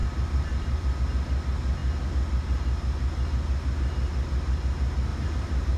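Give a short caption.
Amtrak GE Genesis diesel locomotive pulling into a station at slow speed, a steady low rumble of its engine and train.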